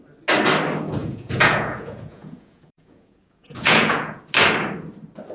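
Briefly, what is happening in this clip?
Table football (foosball) being played fast: an irregular run of sharp knocks and clacks from the ball being struck by the rod-mounted players and bouncing off the table walls, with a few louder slams.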